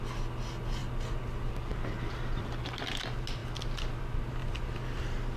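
Pencil sketching lightly on a sheet of drawing paper, then a short burst of paper rustling and handling about two and a half seconds in as the hands and pencil are lifted off the sheet, over a steady low hum.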